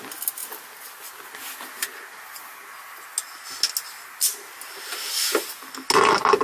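Scattered light clicks and taps of small hardware and tools being handled, then a louder, busier stretch of sound starting about five and a half seconds in.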